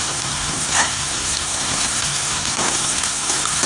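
Chopped onions and tempering spices (dried red chillies, curry leaves) frying in hot oil, a steady sizzle with scattered small pops, and a spatula stirring through them now and then.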